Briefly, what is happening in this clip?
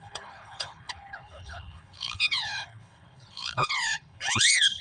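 Rose-ringed (Indian ringneck) parakeet calling.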